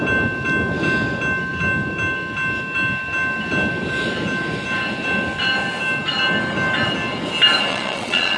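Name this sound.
crossing bell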